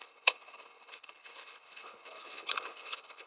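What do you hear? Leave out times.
Cooking sounds.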